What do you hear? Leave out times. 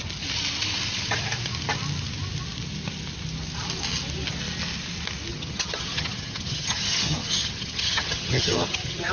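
Food sizzling and crackling in hot fat, with scattered sharp pops.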